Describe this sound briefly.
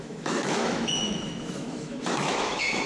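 Squash rally.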